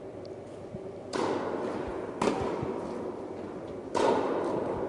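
Tennis ball struck by rackets during a rally in an echoing indoor hall: three sharp hits, about one and a half seconds in, near halfway and a little after four seconds, each followed by a long reverberant tail, with a few soft low thuds in between.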